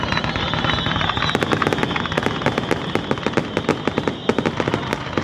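Fireworks: a spark fountain hissing in a steady high tone from about the start, over a rapid, irregular crackle of pops.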